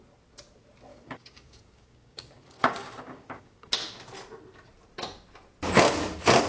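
Scattered clicks and knocks of a wiring harness and plastic connectors being handled. Near the end a cordless Milwaukee Fuel power tool runs briefly a few times on a fastener.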